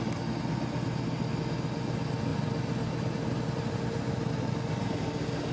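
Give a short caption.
An engine running at a steady idle, unchanging in pitch.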